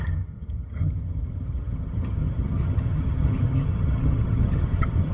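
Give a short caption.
Four single aimed shots from a Ruger AR-556 MPR rifle in 5.56 NATO, each echoing briefly in an indoor range.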